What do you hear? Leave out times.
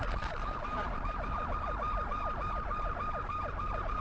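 Police siren in a fast, continuous warble, with engine and road rumble underneath. It starts just after the opening and runs on unbroken.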